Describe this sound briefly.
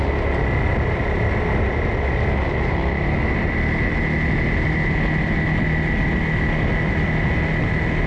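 Vehicle engine running steadily on the move over a dirt trail, with a steady high whine over the rumble.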